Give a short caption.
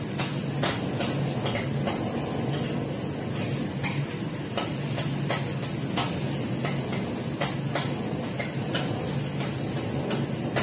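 Metal spatula stirring in a wok over a gas flame, scraping and clinking against the pan in irregular strokes over a steady sizzle of frying.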